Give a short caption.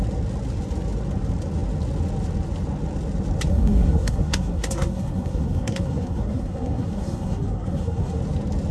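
Steady low rumble of road and engine noise inside a moving car's cabin.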